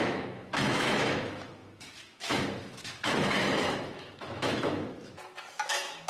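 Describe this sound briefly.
Aluminium loading ramps clanging and ringing as they are slid out and set onto the back of a trailer.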